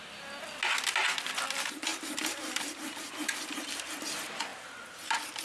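Kitchen knife cutting slashes through the thick scales and skin of a large Asian sea bass: crisp crunching and scraping strokes, bunched about half a second in and again near the end. The cutting is hard going; the cook is unsure whether the fish is tough or the knife is blunt.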